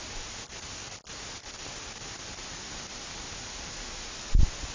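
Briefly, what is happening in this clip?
Steady hiss of a soundtrack with no recorded sound, broken by four short, low thumps.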